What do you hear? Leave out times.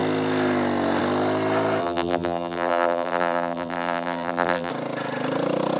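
Small single-cylinder dual-sport motorcycle engine revving hard under load on a steep trail climb, its pitch rising and falling several times as the revs surge and drop.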